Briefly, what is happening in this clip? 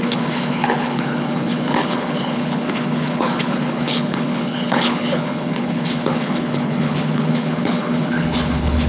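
Tennis rally: sharp pops of racket strings hitting the ball.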